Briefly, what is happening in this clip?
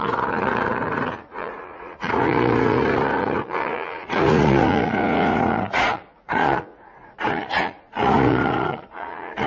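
Gorilla roaring.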